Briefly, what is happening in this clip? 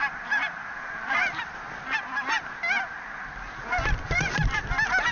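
A large flock of geese flying overhead, many birds honking at once in a constant overlapping chorus of short, high calls.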